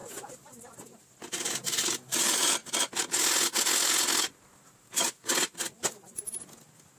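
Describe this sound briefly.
Metal hand tool working on fittings inside a plywood box: sharp clicks and knocks of metal on wood and metal.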